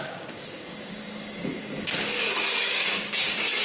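Cordless driver running under load, driving a full-length structural screw up through the steel stringer toward the white oak platform. It starts about halfway in with a high motor whine, stops briefly, then runs again.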